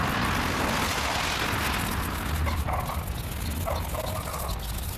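Hands rubbing and blending soft chalk over rough pavement, a scratchy rubbing that fades out about two seconds in. A low steady rumble runs underneath, and a few faint short sounds follow.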